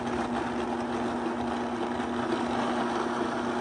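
Countertop blender motor running steadily, churning pineapple chunks into a purée: an even motor hum and whine over the noise of the blending fruit.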